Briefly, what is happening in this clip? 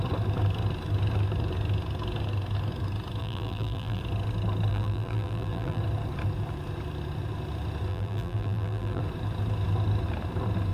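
Toyota Land Cruiser driving.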